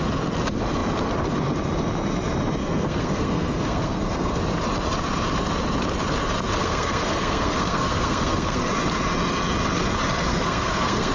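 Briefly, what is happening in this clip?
Talaria Sting electric dirt bike being ridden over rough, rocky ground: a steady motor-and-drive whine over a continuous rumble and rattle from the tyres and chassis.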